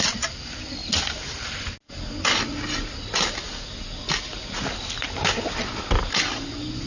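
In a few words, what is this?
hoe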